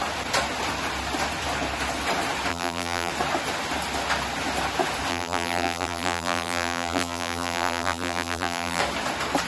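Wooden spatula scraping and knocking on a metal tube pan as hot caramel is spread around it, over a steady hiss, with many small clicks throughout.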